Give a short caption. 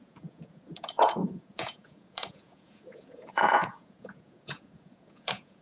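Mouse clicks and the short wooden 'plop' of the Lichess move sound as chess moves are played online.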